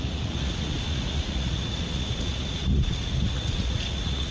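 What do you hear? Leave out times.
Wind buffeting the microphone over a low outdoor rumble.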